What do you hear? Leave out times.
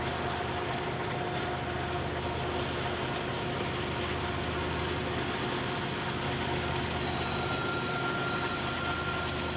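BNSF diesel-electric locomotives pulling a loaded coal train upgrade, engines running with a steady low rumble and a droning whine. The sound grows gradually louder as the locomotives approach and come close.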